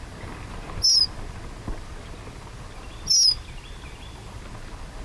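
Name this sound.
bird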